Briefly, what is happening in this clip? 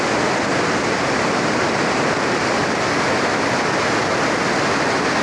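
River rapids rushing steadily, a constant even sound of fast, churning water.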